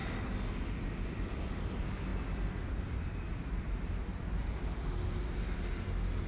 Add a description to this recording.
Traffic Sound, Binaural recordings, Zoom H6+ Soundman OKM II